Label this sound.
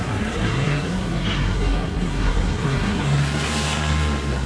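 traffic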